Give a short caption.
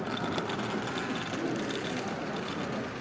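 Model freight train running along the layout track.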